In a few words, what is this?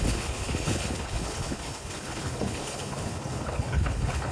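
backpack sprayer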